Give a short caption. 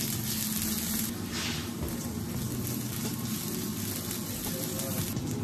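Food sizzling as it fries in a hot pan.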